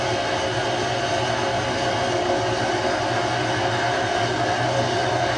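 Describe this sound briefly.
Cabin noise of a Hughes 500 helicopter in flight: the steady whine of its turboshaft engine over a deep rotor drone.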